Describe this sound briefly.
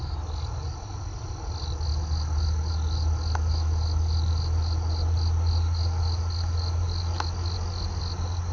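Insects chirping.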